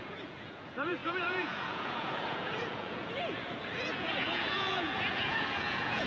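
Scattered shouts and calls from footballers on the pitch, heard a few times over a steady hiss of open-stadium ambience.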